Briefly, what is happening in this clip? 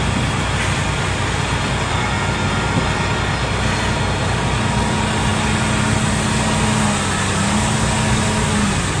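Truck tractor unit's diesel engine running steadily while the tipper trailer's body is raised to unload.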